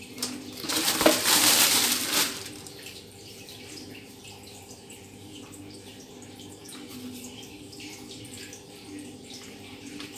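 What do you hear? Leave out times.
Handling noise while a small cordless drill and its bits are unpacked.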